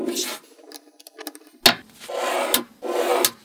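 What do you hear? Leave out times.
Small neodymium magnetic balls clicking sharply as they snap onto one another, with scraping and rattling as clumps of them are pushed and slid across a hard tabletop.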